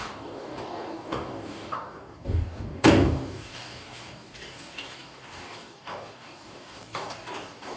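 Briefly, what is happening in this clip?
A few loud knocks and thuds as an aluminium stepladder is carried and set down.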